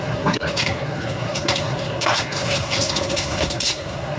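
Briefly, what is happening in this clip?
A toothbrush scrubbing wet, soapy plastic camcorder parts and a circuit board: quick scratchy bristle strokes mixed with clicks and clatters of the parts against a metal tray, over a steady faint hum.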